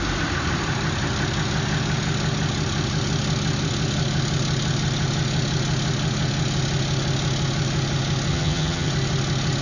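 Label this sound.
diesel engine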